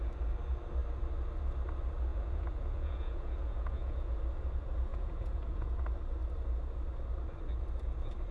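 Cessna 172's piston engine idling with a steady low rumble, heard from inside the cabin during the landing roll-out, with a few faint clicks.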